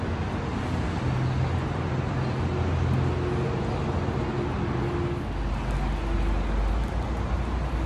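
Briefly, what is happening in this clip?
Car driving along a road: steady tyre and road noise, with a low hum that shifts in pitch a few times.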